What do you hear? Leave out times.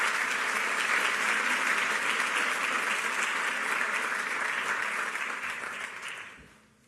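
Audience applauding steadily.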